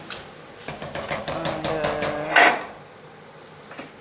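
A metal ladle stirring rice in a pot, with several light metal clinks against the pot in the first couple of seconds.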